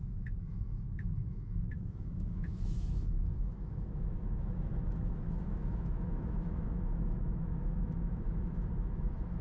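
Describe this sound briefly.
Tyre and road noise inside the cabin of a Tesla Model 3 electric car, steady and low-pitched, with no engine note.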